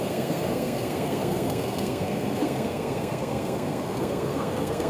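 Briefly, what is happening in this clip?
Mountain torrent rushing over rocks: a steady, even rush of water.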